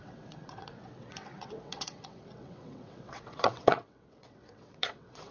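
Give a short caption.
Scattered clicks and light knocks of hands working on a small 12-volt DC table fan, tightening the screw that holds it on its clamp stand.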